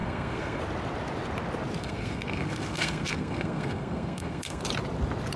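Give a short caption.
Wood fire crackling under a clay cooking pot.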